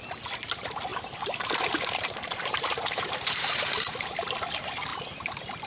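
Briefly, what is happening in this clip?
A dense crowd of pond fish thrashing at the water's surface as they feed: a constant patter of small splashes with many sharp little pops and clicks.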